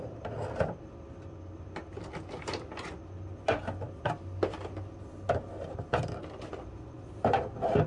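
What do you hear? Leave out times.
Eggs being set into a glass baking dish, their shells tapping against the glass and against each other.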